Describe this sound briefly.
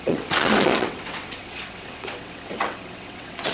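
Wooden interior door handled.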